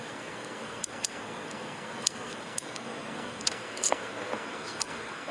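Ratchet tie-down strap being cranked tight: about eight sharp single ratchet clicks at uneven intervals.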